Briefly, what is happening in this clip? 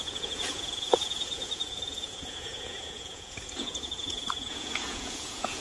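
An insect trilling steadily at a high pitch.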